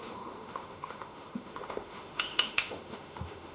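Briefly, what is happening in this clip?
A person eating cream stew from a ceramic cup.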